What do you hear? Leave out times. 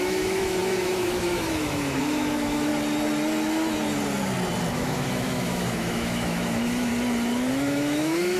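1979 Scorpion Whip TKX snowmobile's two-stroke engine running under way, its pitch climbing and sagging several times as the throttle is worked along the trail. It is sped up by double-speed playback.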